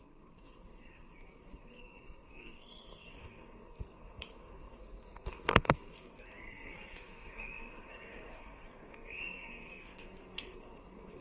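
Hands eating from steel plates, with a sharp double clink of steel tableware about five and a half seconds in. Behind it runs a steady high whine, and a few short chirping calls come and go.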